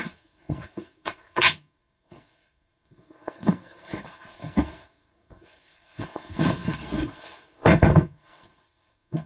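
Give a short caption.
Scattered knocks and handling noises at a wooden workbench.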